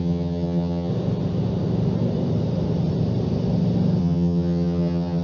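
Steady low hum and rumble of background noise picked up by an outdoor livecam microphone, with no distinct calls or knocks.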